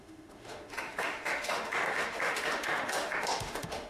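A small group applauding: clapping starts about a second in, then fades out near the end, with a low thump just before it stops.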